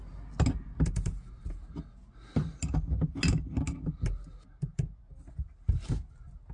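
Plastic push-fit water pipe fittings being pushed together and an adjustable spanner tightening a fitting at the pump: a run of irregular clicks and knocks, the sharpest about three seconds in.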